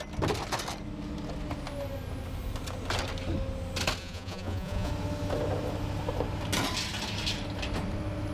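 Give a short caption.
A vehicle engine running steadily.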